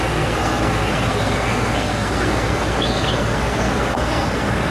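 Outdoor ambience: a steady low background noise with scattered short, high bird chirps. A single sharp click comes about four seconds in.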